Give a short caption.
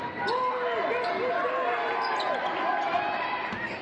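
Basketball sneakers squeaking on a hardwood court in short rising-and-falling squeals, with a basketball bouncing, over the murmur of a gym crowd.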